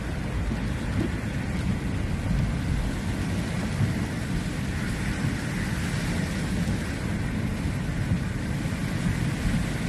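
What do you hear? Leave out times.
Heavy rain on a moving car, heard from inside the cabin: a steady, dense rain noise mixed with the low rumble of tyres on a flooded road.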